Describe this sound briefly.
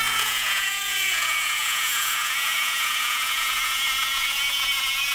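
Small handheld cordless power tool, most likely a rotary tool, spinning up to a high-pitched whine and running steadily at speed.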